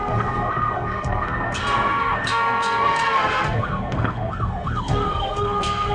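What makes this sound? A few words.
siren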